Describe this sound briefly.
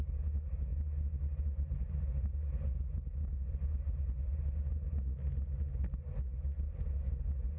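Wind buffeting the microphone of a camera on a road bicycle coasting at about 40 km/h, mixed with tyre noise on coarse tarmac: a loud, steady low rumble.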